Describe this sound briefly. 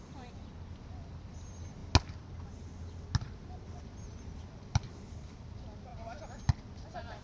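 Beach volleyball rally.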